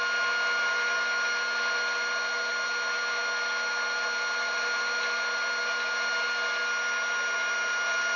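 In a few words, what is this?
band saw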